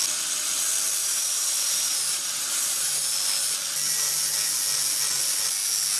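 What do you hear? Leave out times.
Angle grinder with an abrasive polishing disc running against the steel head of a hammer.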